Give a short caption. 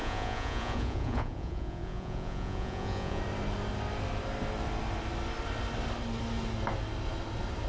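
Race car's engine heard from inside the cockpit, running hard under acceleration. Its pitch glides up and down as it works through the revs.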